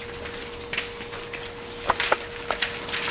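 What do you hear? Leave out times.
Five-week-old Pointer puppies' paws pattering and scuffling on paper sheets over the floor, with scattered light clicks and rustles.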